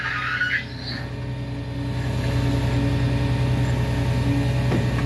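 Engine of heavy work equipment running steadily: a low hum with a fast, even throb. A brief high squeal comes right at the start.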